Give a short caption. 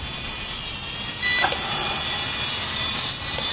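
Small Hubsan H502 quadcopter's motors and propellers buzzing with a steady high hiss as it comes down and lands.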